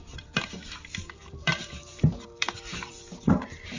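Plastic bench scraper gathering risen bread dough in a mixing bowl: soft scraping with several sharp knocks of the scraper against the bowl, the loudest about three and a half seconds in.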